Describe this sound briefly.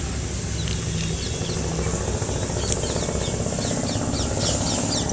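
Thick potato-and-spinach curry gravy bubbling as it simmers in the pan.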